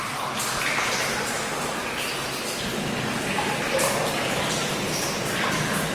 Russange, France - A flooded mine
Exploring very deeply a flooded mine, in a difficult to walk place. Reverb is quite important.
27 October, 11:20